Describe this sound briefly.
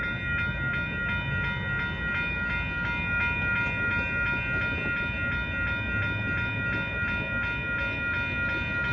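Railroad grade-crossing warning bells ringing in several overlapping pitches, with a fast repeating strike, over the fading rumble of a departing freight train.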